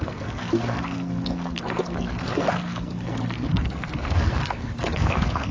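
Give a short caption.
Small lake ripples lapping and trickling at the water's edge, a steady wash of little splashes and clicks.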